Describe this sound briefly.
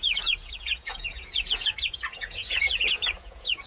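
Young mixed-breed chickens (Australorp, Polish, Rhode Island Red) peeping throughout in rapid, high-pitched chirps, many birds at once, with an occasional soft knock.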